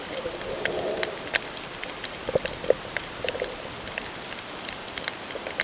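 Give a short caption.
Underwater reef crackle recorded through the camera.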